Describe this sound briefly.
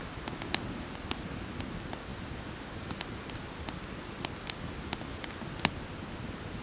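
Sticks burning in a small folding steel firebox stove, crackling with sharp, irregular pops over a low steady hiss.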